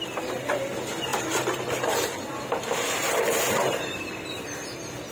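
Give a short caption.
Scattered knocks and a short scrape as a large painted wooden board is handled and shifted on a concrete floor, with a few faint bird chirps.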